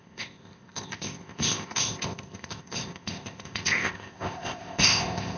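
An eggshell being broken open and pulled apart by hand over a glass bowl: a run of small crackles and clicks, with a louder rustle about four and a half seconds in.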